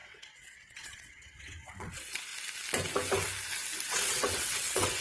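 Brinjal, shallots and dried mango pieces frying and sizzling in a steel kadai as they are stirred with a metal ladle, with short scrapes of the ladle against the pan. The sizzle grows louder about halfway through as the stirring gets going.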